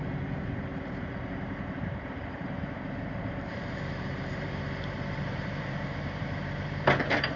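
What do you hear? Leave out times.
Case IH tractor's diesel engine running steadily while its hydraulics fold the wings of an AerWay aerator up into transport position.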